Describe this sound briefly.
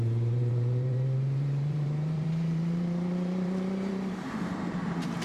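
Exhaust note of a 2006 Lexus IS250's V6 through a Greddy SE cat-back exhaust, heard right at the tailpipe while driving.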